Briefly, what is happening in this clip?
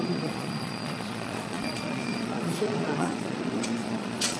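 Indistinct murmur of several people talking in a small room.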